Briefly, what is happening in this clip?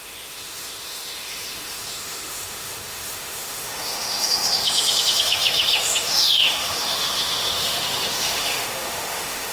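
Forest songbirds singing over a faint steady background hiss.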